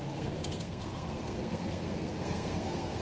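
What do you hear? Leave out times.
The Cummins ISL diesel engine of a NABI 416.15 transit bus running, heard from the rear seats as a steady low rumble.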